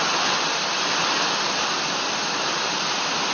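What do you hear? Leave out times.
Heavy storm rain pouring down: a loud, steady, dense hiss.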